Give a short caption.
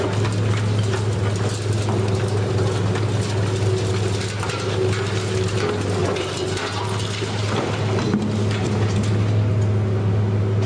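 Heavy demolition machinery running with a steady engine drone, over irregular crunching and cracking of concrete and debris being broken down.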